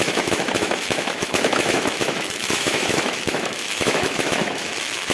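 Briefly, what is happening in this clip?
Aerial fireworks going off in a dense, unbroken run of loud bangs, one burst hard on another.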